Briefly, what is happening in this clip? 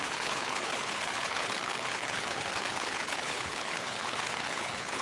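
Steady hiss of heavy rain falling on a river surface.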